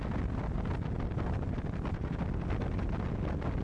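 Heavy wind buffeting the microphone over a boat's outboard motor running at speed, loud and steady throughout.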